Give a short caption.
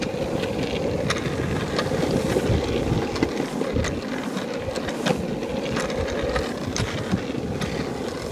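Longboard wheels rolling on rough asphalt: a steady rumbling roar with scattered sharp clicks and knocks.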